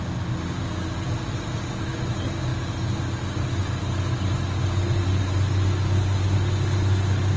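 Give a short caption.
Dump truck's engine running steadily under way, heard from inside the cab as a low drone that grows gradually louder.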